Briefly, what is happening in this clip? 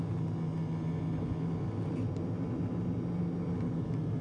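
Car engine running with road noise, heard from inside the cabin while driving slowly.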